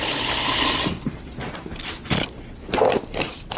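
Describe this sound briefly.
Clicks and knocks from a plastic shaker cup and powder tub being handled.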